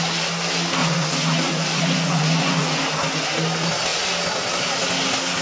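Handheld electric woodworking tool running steadily as it is pushed across the face of a large wooden slab, its motor hum shifting in pitch as the pressure changes.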